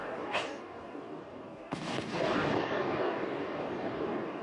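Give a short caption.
Aerial fireworks shells bursting overhead.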